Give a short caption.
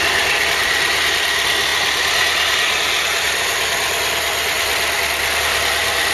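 Freshly rebuilt Ford 2.0 Pinto four-cylinder overhead-cam engine idling steadily. It runs a little tappy on valve clearances that are only at their first setting.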